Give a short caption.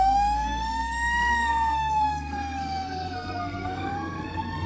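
Fire truck siren on a 1998 American LaFrance ladder truck.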